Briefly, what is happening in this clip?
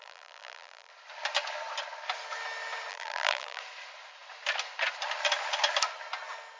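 JCB 3DX backhoe loader working: its diesel engine and hydraulics running with a steady whine as the backhoe arm lifts a bucket of soil.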